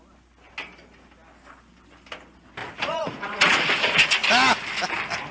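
A few faint clicks, then, from about two and a half seconds in, voices calling out over a rush of outdoor noise that fades near the end.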